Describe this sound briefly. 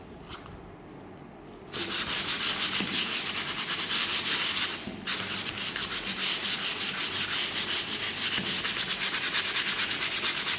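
A flat plywood part of a UGEARS wooden model kit being sanded by hand in rapid back-and-forth strokes.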